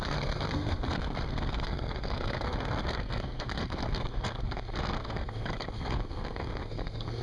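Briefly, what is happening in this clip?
Inline-four 750 cc motorcycle engine heard from onboard at road speed, mostly covered by heavy wind buffeting on the microphone.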